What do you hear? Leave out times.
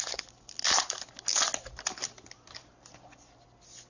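Foil wrapper of a trading-card pack being torn open and crinkled.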